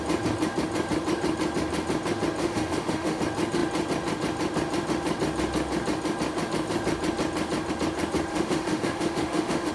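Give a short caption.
CNY E960 computerised embroidery machine stitching a design, its needle running in a fast, even rhythm of rapid stitches.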